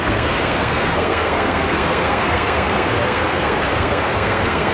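The River Dee rushing over rocky rapids, a steady wash of water noise.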